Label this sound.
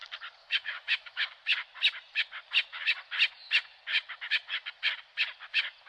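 frog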